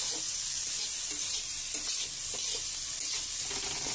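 Spice masala with tomatoes sizzling in hot oil in a steel kadhai, stirred with a metal spatula that scrapes the pan every second or so.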